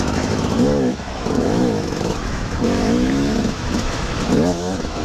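KTM 250 EXC two-stroke dirt bike engine revved in short bursts, its pitch rising sharply several times as the throttle is blipped over rough ground.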